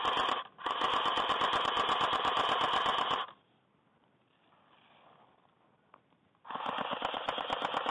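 Airsoft gun firing full-auto in rapid bursts, loud and close: a brief burst, then a longer one of about two and a half seconds, and after a pause another burst starting near the end.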